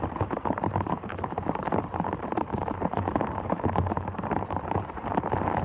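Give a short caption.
Heavy monsoon downpour: a steady, dense hiss of rain pelting down on the ground and runoff, made of countless tiny drop ticks.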